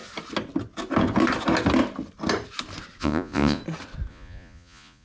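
Irregular knocks, clunks and scraping as a snowmobile drive shaft with its drivers is worked loose by hand inside the rubber track, thinning out near the end.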